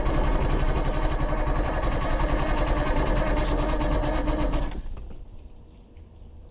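Old Johnson 90 hp two-stroke outboard being cranked over by its electric starter in a fast, even chatter, without catching, until the key is released about four and a half seconds in. The owner puts the failure to start down to the battery needing more time to charge.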